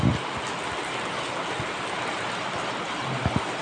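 Steady rain falling, an even hiss, with a few soft low thumps near the start and again about three and a half seconds in.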